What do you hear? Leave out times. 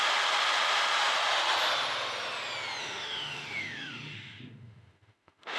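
Electric drill with a 2 mm bit boring into the steel end of a car's rear stub axle at the hub nut.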